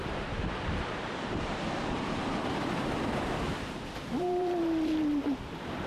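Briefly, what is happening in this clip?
Ocean surf breaking and washing up the beach, with wind buffeting an unshielded microphone.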